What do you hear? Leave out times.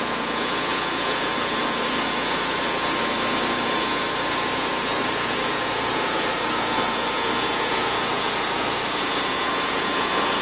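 Homemade band sawmill running on its 22-horsepower V-twin engine, the band blade sawing lengthwise through a hemlock log.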